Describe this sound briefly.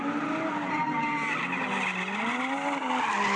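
Drift cars, among them Nissan 180SXs, sliding through a corner: engines revving up and down again and again as the throttle is worked, over tyres skidding and squealing.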